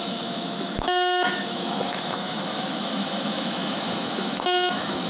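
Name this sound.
TIG welding arc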